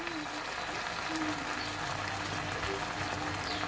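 Pork loins and sliced garlic frying in a pot, a steady sizzle and crackle, with a faint steady low hum underneath.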